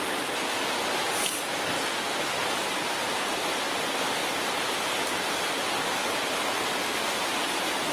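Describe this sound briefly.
Steady, even rushing hiss like white noise or running water, unchanging throughout, with a few faint high ticks.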